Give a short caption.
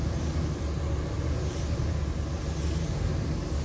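Gravity-feed paint spray gun hissing as it sprays silver paint onto a car panel.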